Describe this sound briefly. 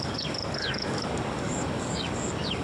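Several birds calling over a faint steady hiss.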